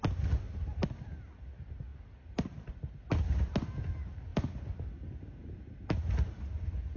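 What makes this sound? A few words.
fireworks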